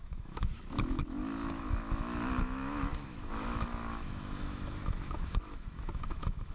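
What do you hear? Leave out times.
Kawasaki KX250F four-stroke motocross bike engine heard from on the bike, revving up and falling off again and again as the rider works the throttle around the track. Wind noise and rattling run underneath.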